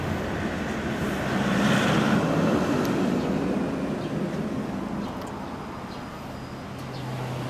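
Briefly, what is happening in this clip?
Street traffic rumbling.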